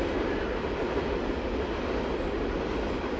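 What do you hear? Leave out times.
Covered hopper cars of a freight train rolling past, a steady sound of steel wheels on rail.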